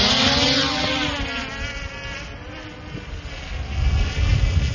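DJI Mini 3 Pro drone's four propellers spinning up for takeoff: a buzzing whine that rises in pitch as it lifts off, then fades as the drone climbs away.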